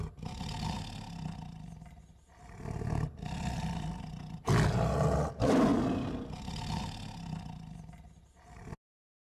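Tiger roaring: a run of rough roars, the two loudest about five and six seconds in.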